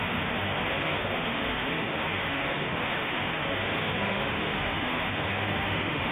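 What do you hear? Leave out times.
Stoll computerised flat-bed knitting machines running: a steady, dense mechanical noise with no breaks.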